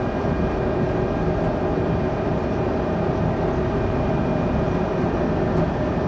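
Steady background hum and rush of a large workshop hall, with a few faint steady whines and no distinct knocks or clatter.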